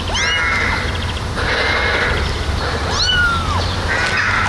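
Tiny kittens mewing: several thin, high calls, one after another a second or so apart.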